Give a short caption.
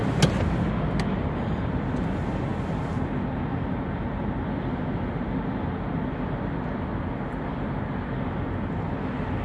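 Steady road and tyre noise of a car cruising at highway speed, heard from inside the cabin.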